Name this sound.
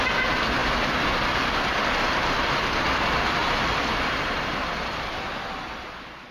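road traffic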